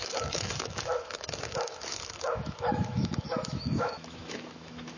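A dog barking over and over, about two barks a second, with paper packaging rustling as it is handled; the barking stops about four seconds in, leaving a low steady hum.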